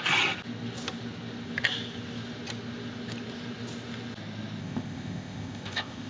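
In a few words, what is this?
hand file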